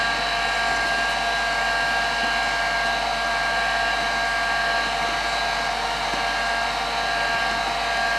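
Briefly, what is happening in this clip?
Heat gun running steadily, blowing hot air with a steady whine over the rush of air, heating the foam so the pieces stick together.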